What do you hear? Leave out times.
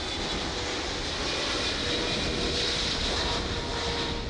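Boeing 777 freighter's twin GE90 turbofans on final approach.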